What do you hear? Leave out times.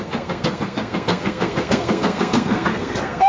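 GWR Small Prairie 2-6-2 tank engine No. 5542 working a train, its two-cylinder exhaust beating evenly and growing louder as it approaches.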